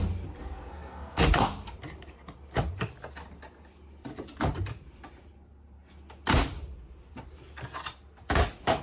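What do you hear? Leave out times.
RV refrigerator and kitchen cabinet doors being opened and shut one after another: a string of sharp latch clicks and door thunks at irregular intervals.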